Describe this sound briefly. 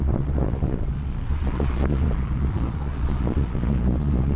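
Wind buffeting a helmet camera's microphone while cycling, a steady, fluttering low rumble, with cars going by on the highway alongside.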